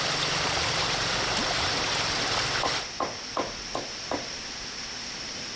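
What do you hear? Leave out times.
Knife chopping on a cutting board.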